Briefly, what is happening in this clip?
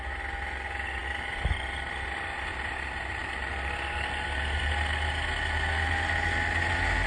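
An engine running steadily.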